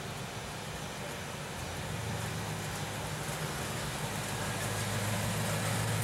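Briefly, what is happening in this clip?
A 1969 Camaro's swapped-in LS1 V8 running at low speed as the car rolls slowly up and past, a steady low engine note that grows louder as it comes closer.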